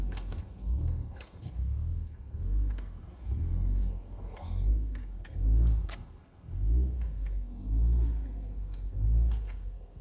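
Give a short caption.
Four-wheel-drive vehicle's engine working up a rocky trail.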